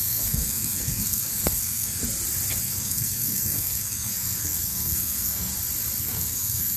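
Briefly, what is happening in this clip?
A steady high-pitched hiss with a few faint clicks.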